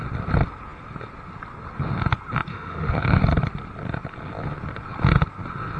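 Kayak being paddled: irregular paddle strokes and water sloshing, with a few sharp knocks.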